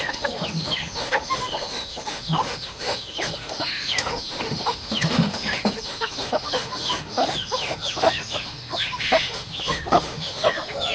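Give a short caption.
A flock of chickens clucking constantly, with many short, high, falling calls overlapping, mixed with sharp knocks of a machete slicing through a banana stem onto a wooden block.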